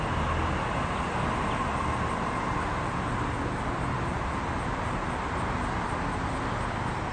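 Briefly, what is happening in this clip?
Double-deck Sydney Trains electric train running past and drawing away: a steady rumble of wheels on track with a thin high motor whine, slowly fading as the train recedes.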